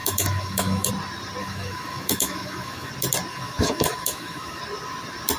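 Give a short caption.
Computer mouse clicking: sharp, light clicks scattered through, several in quick pairs, as points are placed and the view is moved in a CAD program.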